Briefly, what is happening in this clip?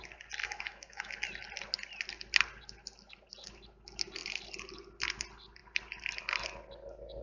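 Car tyre rolling over a clear plastic blister strip of small coloured balls, the plastic crackling and the balls squashing in an uneven run of crunches.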